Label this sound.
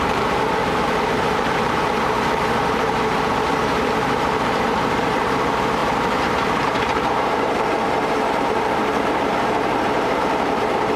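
engine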